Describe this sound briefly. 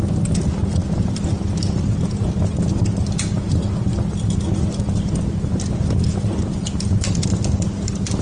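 Campfire wood burning and crackling: irregular sharp pops and ticks over a faint, steady low rumble.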